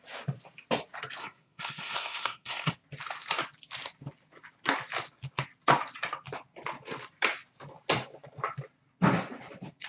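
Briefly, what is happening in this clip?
Wrapping, cardboard and foil card packs of a 2015-16 Fleer Showcase hockey box being torn open and handled: irregular crinkling and rustling with short pauses.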